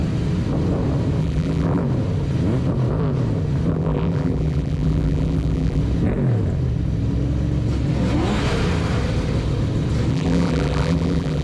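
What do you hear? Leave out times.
Jaguar XJS V12 race engine running at low revs close to a bonnet-mounted camera as the car rolls slowly, its pitch rising and falling with light throttle.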